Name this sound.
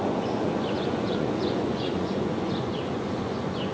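birds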